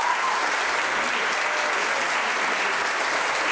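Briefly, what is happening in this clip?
Audience applauding and cheering.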